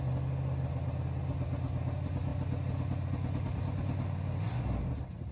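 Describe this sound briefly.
1977 Chrysler Town & Country's 440 V8 idling steadily, heard at the tailpipe, running off a gas can after a fuel-filter and fuel-line repair.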